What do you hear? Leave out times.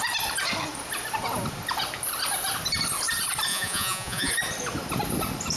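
African wild dogs squealing and chirping in many short, overlapping high-pitched calls as they rough-house in play-fighting.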